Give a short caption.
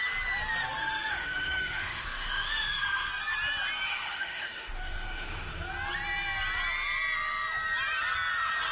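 Riders on a swinging pirate-ship ride screaming, shouting and laughing together, many voices overlapping and rising and falling with each swing, over a low rumble of wind on the camera.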